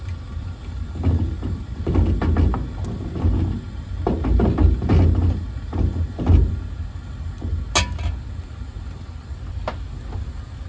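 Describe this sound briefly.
Metal ladle stirring in a metal pot on a wood-burning kitchen range.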